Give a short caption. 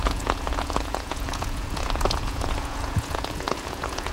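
Steady rainfall, with many individual drops clicking sharply over a continuous hiss, and a faint steady hum underneath.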